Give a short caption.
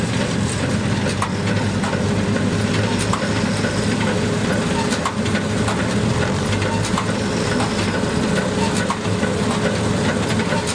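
John Deere 1052 combine harvester running and threshing while it cuts standing wheat: a steady, dense machine sound that grows louder as it approaches.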